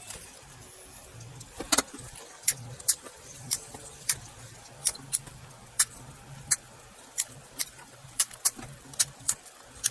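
Flush cutters snipping component leads on the solder side of a circuit board: about eighteen sharp, separate snips at roughly one to two a second, beginning about one and a half seconds in.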